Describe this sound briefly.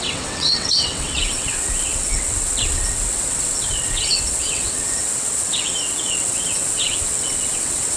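African bush ambience: many small birds chirping and twittering throughout.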